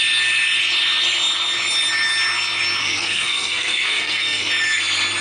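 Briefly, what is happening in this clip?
Sliding panel saw fitted with a ripping blade, ripping a thick timber board lengthwise: a steady cutting noise as the board is pushed through.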